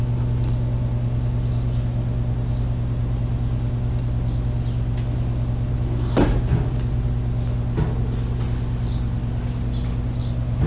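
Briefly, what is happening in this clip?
A steady low hum with a few sharp clunks and clicks.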